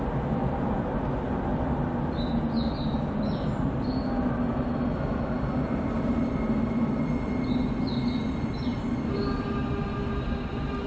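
Subway train pulling into an underground station behind platform screen doors: a steady rumble of wheels on rail with short high wheel squeals. A few steady tones come in near the end as it slows to a stop.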